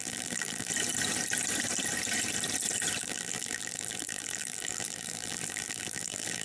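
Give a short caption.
Home aquarium water trickling and bubbling steadily, with a constant patter of small drips and bubble pops.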